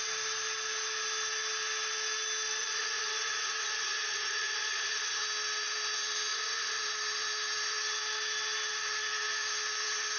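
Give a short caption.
Dremel rotary tool with a tiny bit running at a steady high speed, an even whine that holds its pitch, while drilling lacing holes through a cemented leather sandal strap and thong.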